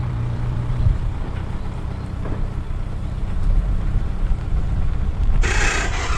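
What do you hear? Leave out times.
Engine of a small loader running steadily as it slowly tows an old steel truck chassis on its own wheels over gravel.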